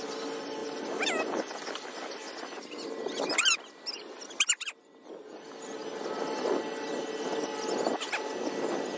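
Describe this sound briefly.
A flatbed tow truck's winch and engine working under load to drag a mud-stuck Chevrolet Equinox up onto its bed.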